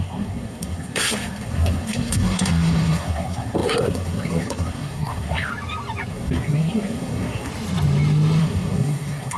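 Handling sounds of a tablet being moved and propped upright on a wooden desk: a string of knocks and clicks, the sharpest about two-thirds of the way through, over a low hum that slides up and down in pitch.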